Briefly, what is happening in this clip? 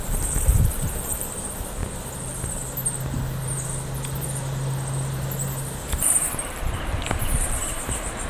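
Insects chirring continuously in a high register over a low, even outdoor wash.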